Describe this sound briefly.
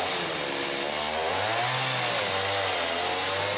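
Two-stroke chainsaw ripping lengthwise through a large log.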